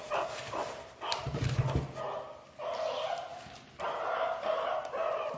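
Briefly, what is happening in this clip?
Meerkats rummaging through plastic bags, the plastic crinkling and rustling, with meerkat calls that sound like small barks. Two louder bursts stand out.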